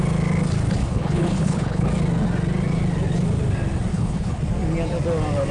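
Street traffic noise: vehicle engines running with a loud, steady low rumble. Voices come in near the end.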